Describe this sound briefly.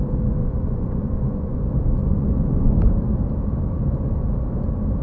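A car driving, heard inside its cabin: steady low engine and road rumble, with a few sharp clicks.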